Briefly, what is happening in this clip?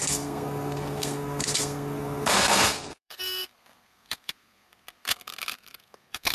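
A 1911 pistol fired and worked through a double-feed malfunction clearance.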